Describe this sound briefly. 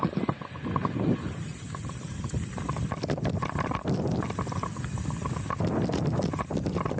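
Chromag Rootdown steel hardtail mountain bike descending a dirt trail: tyres rolling over dirt and roots, with the bike rattling and knocking over bumps and wind rushing on the microphone.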